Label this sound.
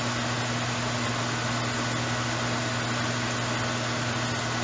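microwave oven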